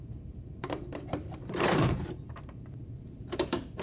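Plastic clicks and clunks from a Lexmark laser printer as its front door is opened and the imaging unit is pulled out. There are a few light clicks, a louder clunk about one and a half seconds in, and another clunk near the end.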